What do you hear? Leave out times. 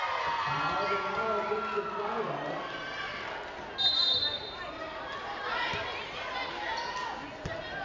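Volleyball being played in a reverberant gym: ball hits and bounces on the court among many overlapping voices of players and spectators.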